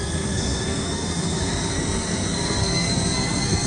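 Main spindle of a Haas ST-30Y CNC turning center running at about 1500 RPM: a steady mechanical whine with several high tones, one edging slowly up in pitch, over a broad machine hum.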